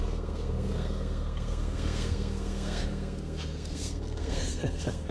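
Boat's outboard motor running steadily at trolling speed, a low hum, with rustling and scraping as the catch is handled.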